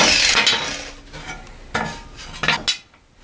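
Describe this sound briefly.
Angle grinder with a cut-off wheel cutting through the steel engine-mount plate of a lawn tractor frame.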